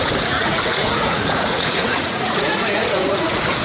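Water sloshing and splashing around a person's legs as they wade step by step through shin-deep floodwater, with faint voices in the background.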